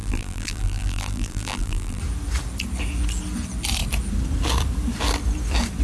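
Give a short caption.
Close-up crunchy chewing of spicy apple snail salad, with many small sharp crunches.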